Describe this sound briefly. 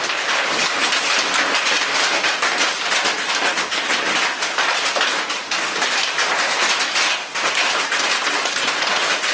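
Hail and rain falling hard: a steady, dense crackle of countless small impacts.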